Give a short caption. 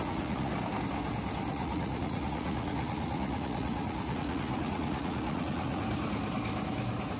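Engine-driven drum concrete mixer running steadily while its tilted drum discharges wet concrete.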